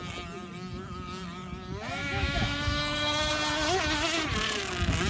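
Radio-controlled speedboat motor running flat out with a high, buzzing whine. The pitch wavers, then climbs sharply about one and a half seconds in and holds high as the boat speeds up.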